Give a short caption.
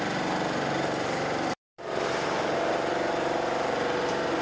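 Steady running of a small engine or motor.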